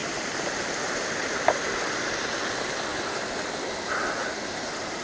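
Steady rushing outdoor background noise while a mountain bike is pushed up a rocky path, with one sharp metallic clink about one and a half seconds in.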